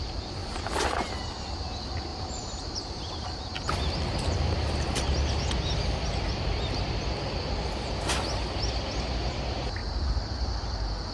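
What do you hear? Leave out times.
Steady high-pitched insect chorus over a low rumble.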